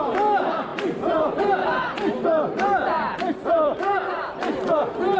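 Mikoshi bearers chanting together as they carry the shrine, a short shout repeated over and over in a steady beat. Sharp clicks about every half second keep time with the chant.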